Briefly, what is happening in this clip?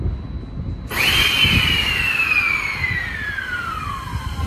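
JR E131 series electric train starting to pull away.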